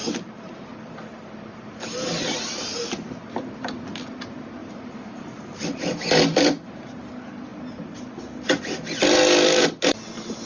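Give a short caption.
Cordless drill-driver driving screws into wood in short runs.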